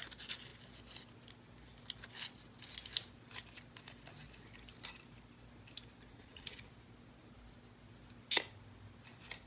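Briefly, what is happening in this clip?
Scattered sharp metal clicks and snaps from a KNIPEX Cobra XS miniature pliers wrench being handled, its jaws opened, closed and adjusted.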